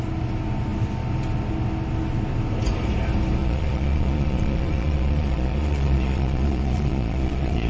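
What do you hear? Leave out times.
MTR Island Line M-Train's traction motors whining as the train pulls away and picks up speed, over the rumble of the wheels on the track. Two motor tones can be heard at once, the unusual doubled motor sound of this car.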